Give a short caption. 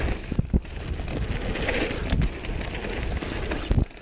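Mountain bike riding fast down a rocky dirt trail: tyres rolling and crunching over dirt and stones, with the bike clattering and knocking over bumps. Wind rumbles on the on-board microphone throughout.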